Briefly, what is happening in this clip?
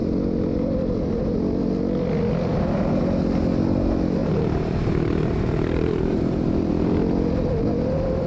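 ATV engine running while riding a trail, its pitch rising and falling as the throttle is opened and eased off.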